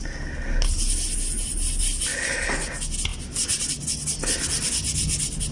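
Fingers rubbing paint across a small sheet of paper in quick, repeated strokes, blending the sky from strong blue to light blue.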